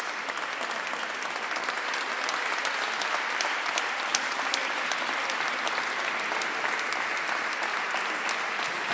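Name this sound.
applause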